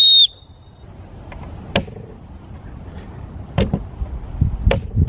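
The Leatherman Signal's ferro-rod signal whistle gives one short, loud, steady high-pitched blast, under a second long. A few seconds later come three sharp knocks, about a second apart, as the multi-tool's pommel is struck down on acorns on a wooden board to crush them.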